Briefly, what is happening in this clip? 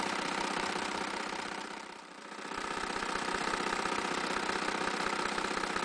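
Frister Rossmann Cub 4 electric sewing machine running steadily, its motor and needle mechanism stitching through fabric.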